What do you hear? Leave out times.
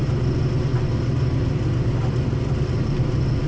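Steady low background hum of the room.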